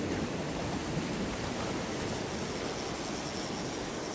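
Steady roar of ocean surf washing over the shore. A faint high whine joins in about halfway through.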